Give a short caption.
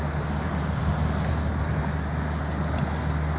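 Steady low drone of a large tanker ship's engines as it passes, with a constant rushing noise of water and wind over it.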